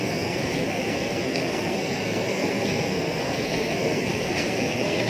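Steady, even rushing background noise, with a couple of faint clicks about one and a half seconds in and again near the end.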